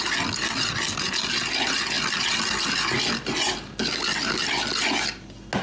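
Metal spoon stirring and scraping a spice-and-olive-oil mixture around a wooden bowl: a steady scratchy rasp that stops shortly before the end, followed by a couple of sharp clicks.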